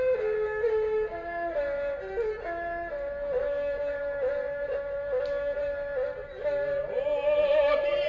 Penglai Park, Shanghai - singing
Walking through the park, A middle-aged are singing, Binaural recording, Zoom H6+ Soundman OKM II
26 November 2013, 16:58